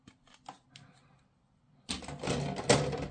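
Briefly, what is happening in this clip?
Plastic miniature parts being clipped off a plastic sprue with sprue cutters and handled.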